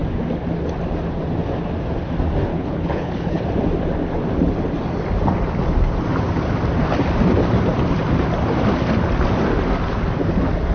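Sea waves washing and splashing against concrete breakwater blocks, with wind buffeting the microphone.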